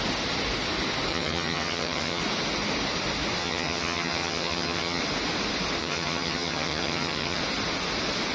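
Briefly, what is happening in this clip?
Muddy floodwater pouring over a small weir, a steady rushing of falling water.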